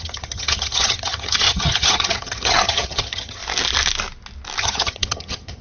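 Foil wrapper of a 2020 Panini Select football card pack being torn open and crinkled by hand: a dense run of crackling that starts a moment in and stops just before the end.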